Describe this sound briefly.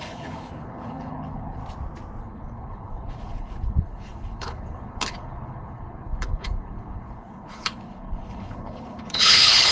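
Clicks and knocks of a mower-blade sharpener jig being handled and set.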